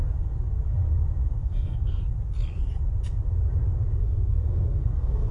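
Wind buffeting the camera's microphone: a steady low rumble that flutters, with a few brief higher-pitched sounds about one and a half to three seconds in.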